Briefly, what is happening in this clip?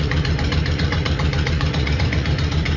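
Honda VTX1300 V-twin engine running after a carburetor clean-out and intake clamp fix.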